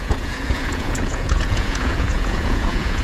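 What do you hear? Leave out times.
A mountain bike running down a dirt trail: tyres rolling and rattling over the dirt, with strong wind noise on the action camera's microphone.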